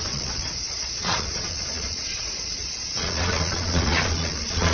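Steady high insect chirring. Rubbing and a few short scraping sounds as masking tape is pressed along a wooden window frame around a glass pane, with the rubbing heavier from about three seconds in.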